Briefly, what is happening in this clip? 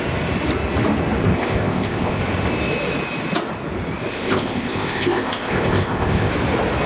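Liebherr 974 demolition excavator tearing at a double-walled steel oil tank: a dense racket of sheet steel grinding, crumpling and clanking under the long-reach attachment, with frequent sharp metal knocks and a thin high squeal that comes and goes, over the machine's steady engine.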